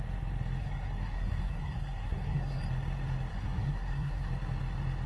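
BMW S1000RR's inline-four engine idling steadily at a standstill, with no revving.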